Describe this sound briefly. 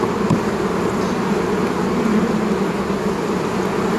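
Honey bees buzzing at an open hive: a steady, faint hum of many bees.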